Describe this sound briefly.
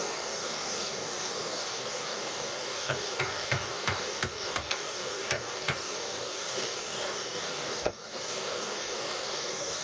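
Two runs of short, sharp metallic taps at a bench vise.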